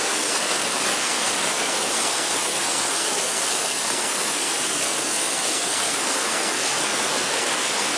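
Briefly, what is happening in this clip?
Waterfall spilling over a stone mill wall onto rocks: a steady, unbroken rush of falling water.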